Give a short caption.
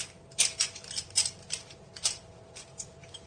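Benchmade 42 balisong being flipped through rollovers: its handles, latch and blade click and clatter in irregular bursts, with pauses between runs. The knife's pivots are unoiled and squeaky.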